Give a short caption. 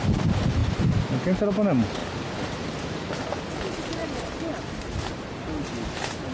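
Coffee shrub leaves and branches rustling as they are pushed through and handled, with a scatter of sharp clicks and snaps, and short bursts of voices.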